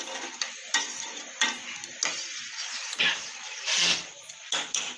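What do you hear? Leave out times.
A metal spoon stirring sugar into boiling milk tea in a stainless steel saucepan, clinking sharply against the pan several times over a steady hiss.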